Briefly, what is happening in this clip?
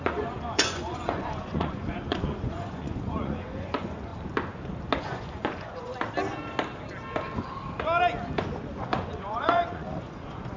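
Distant shouted voices across an open football ground, from players calling on the field, over scattered short knocks.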